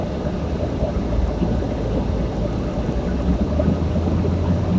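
Car being driven along a street, heard from inside the cabin: a steady low hum of engine and road noise.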